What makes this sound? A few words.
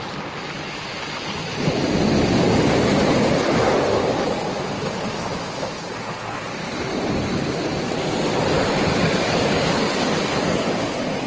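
sea waves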